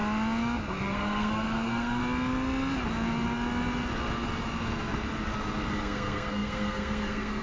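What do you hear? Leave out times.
Sport bike engine accelerating hard through the gears.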